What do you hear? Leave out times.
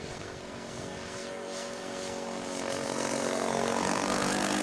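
Laser 180 four-stroke glow engine of a large-scale model Tiger Moth biplane running in flight, with its propeller.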